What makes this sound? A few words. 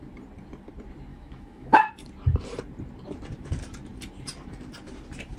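dog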